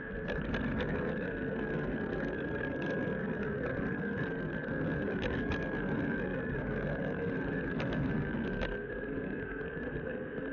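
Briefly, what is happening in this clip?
Wind rushing over a bicycle-mounted action camera and road bike tyres running on asphalt, with scattered sharp knocks and rattles from the bike.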